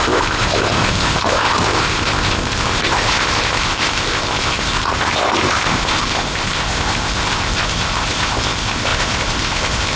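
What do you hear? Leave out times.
Steady pouring and splashing of a pond aerator fountain spraying water.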